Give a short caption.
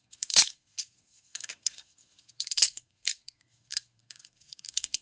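Breakaway support material being snapped and peeled off a 3D-printed plastic toy figure: irregular clusters of sharp plastic cracks and clicks, with short pauses between.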